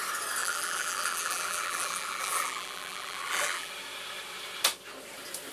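Boat's electric bilge pump running and pumping out water that has drained into the bilge, a steady rushing noise that fades out about three seconds in. A single sharp click follows near the end.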